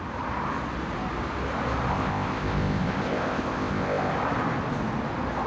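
Steady low rumbling background noise with an even hiss above it and no distinct events.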